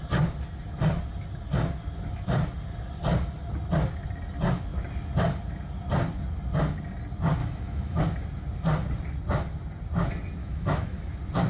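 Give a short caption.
Steam locomotive pulling away with its train.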